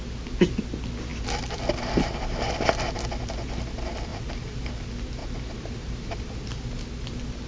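Pomeranian puppy rolling on her back on carpet and mouthing a plush toy: faint rustling and scuffing of fur and fabric, with a few small clicks of chewing.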